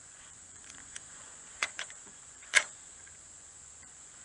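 Steady high insect drone, with a few sharp clicks, the loudest near the end of the third second.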